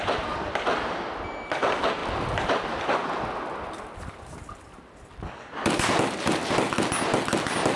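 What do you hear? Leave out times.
Rapid gunfire from two shooters firing at once at steel targets, dozens of overlapping shots.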